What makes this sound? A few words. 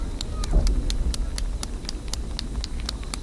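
fireworks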